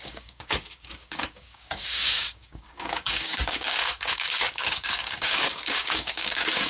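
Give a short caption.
Cellophane wrapper of a Mosaic football cello pack crinkling and tearing as it is ripped open by hand.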